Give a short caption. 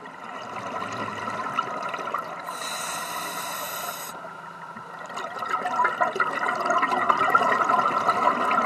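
Scuba breathing underwater through a regulator.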